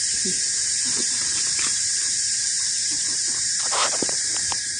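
Steady high-pitched drone of insects in the surrounding vegetation. About four seconds in come a sharp click and a brief metallic rattle as the hook of a hanging scale is handled.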